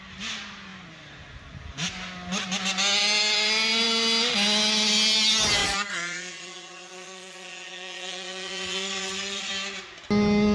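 KTM SX125's 125cc single-cylinder two-stroke engine at high revs, coming closer and getting louder, then passing about five and a half seconds in with a sudden drop in pitch and fading as the bike rides away. Near the end a loud, close engine sound starts abruptly.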